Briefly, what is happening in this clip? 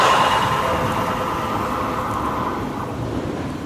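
Seibu Ikebukuro Line electric train passing a level crossing close by.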